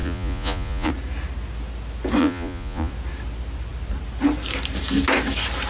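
Light taps and rustles of thin plastic as a tacking iron is pressed along the edge of a Ziploc bag to heat-weld a divider inside it. Louder rustling comes about four and a half to five seconds in as the bag is handled, over a steady low hum.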